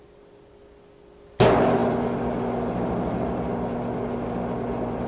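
An electric football game board is switched on about one and a half seconds in and runs with a steady vibrating buzz and mains hum. The plastic power bases chatter on the vibrating field as two bases push head to head in a strength test.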